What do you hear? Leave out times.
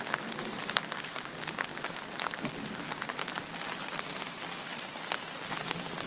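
Steady rain falling.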